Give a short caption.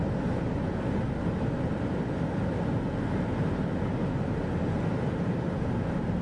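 Interior noise of a 2016 Volvo XC90 D5 cruising flat out at about 220 km/h in seventh gear: a loud, steady rush of wind and tyre noise over the drone of its four-cylinder diesel held at about 3,500 rpm.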